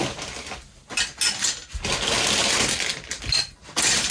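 Plastic model kit parts and their bags being handled: crinkling plastic with irregular sharp clicks of plastic parts knocking together.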